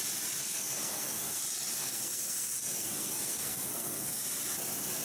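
Steady hiss of factory-floor background noise, with no distinct clanks or tool sounds standing out.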